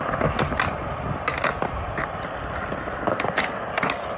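Skateboard wheels rolling on concrete with sharp clacks of the board, then, about three seconds in, a pop up onto a round metal rail and the trucks grinding along it.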